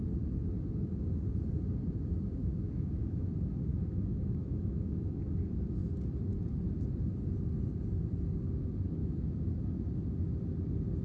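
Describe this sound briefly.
Airbus A320neo cabin noise on approach: the steady rumble of the Pratt & Whitney geared turbofans and airflow over the fuselage.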